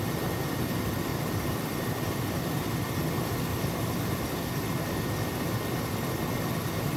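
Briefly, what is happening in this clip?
Military transport helicopter.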